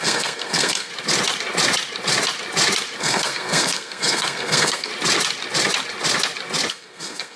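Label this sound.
clicking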